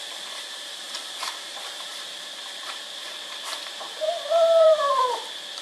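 A kitten giving two drawn-out cries, each rising then falling in pitch. The first, about four seconds in, is the louder; the second comes near the end. They are the kind of growly mew a kitten makes while competing for food at a shared bowl.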